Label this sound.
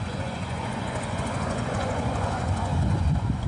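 vehicle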